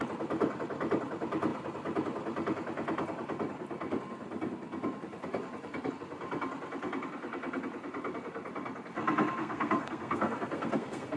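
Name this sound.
motor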